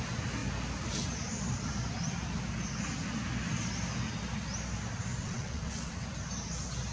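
Outdoor ambience: a steady low rumble with a short, high rising chirp repeating about once a second.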